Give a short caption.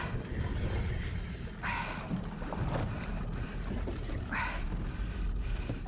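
Wind buffeting the microphone over the rumble and wash of sea water around a small boat, with a few short swishes now and then.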